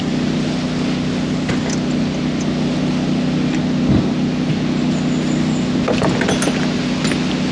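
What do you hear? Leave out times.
Hammer striking a brass punch against the wheel hub's cone washers to loosen them.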